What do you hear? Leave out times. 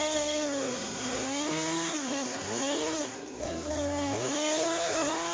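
Husqvarna 455 Rancher two-stroke chainsaw running at a steady lower speed.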